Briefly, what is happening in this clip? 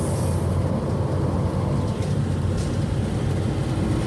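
Diesel locomotive running steadily, heard from inside its cab.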